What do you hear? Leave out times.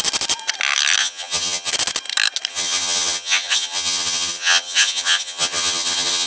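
MIG welder crackling and spitting in short, irregular runs as a steel repair patch is welded into a car's rusty floor pan.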